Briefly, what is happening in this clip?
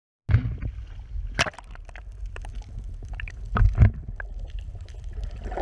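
Water sloshing and gurgling around an underwater camera.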